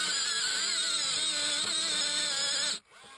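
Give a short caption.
RC model bulldozer's electric drive motors and gearing whining under load as the model moves.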